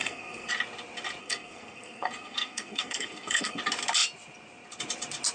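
Small metal clicks and clinks of pliers working the cotter pin out of the propeller nut on an old outboard motor's lower unit, with a louder clink about three and a half seconds in and a quick run of small ticks near the end.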